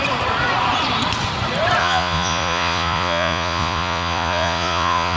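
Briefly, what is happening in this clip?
Indoor volleyball play in a large hall.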